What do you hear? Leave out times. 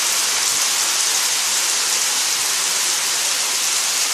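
Steady rain falling on trees and grass.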